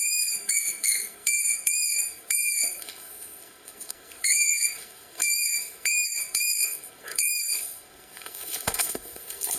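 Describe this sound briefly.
Squeaky dog toy squeaked over and over as a beagle chews it.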